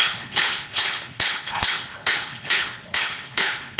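Hammer striking metal on a Mitsubishi 4D33 engine block during assembly: a steady run of blows, about two and a half a second, each with a short metallic ring.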